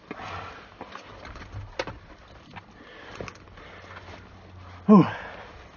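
A few hissing breaths through a firefighter's breathing-apparatus (SCBA) face mask, with sharp clicks and rustling as the mask straps are loosened and the mask is pulled off. Near the end comes a man's exhaled "whew".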